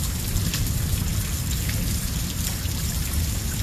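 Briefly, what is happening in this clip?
Rain falling steadily with many scattered drips, as a thunderstorm is petering out, over a low steady rumble.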